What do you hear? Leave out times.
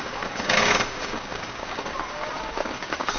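Paseco kerosene heater being lit by hand: two short scraping clicks as the wick knob is turned.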